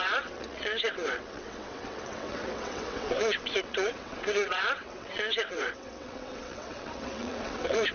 machine bd St-Germain RadioFreeRobots
Paris, France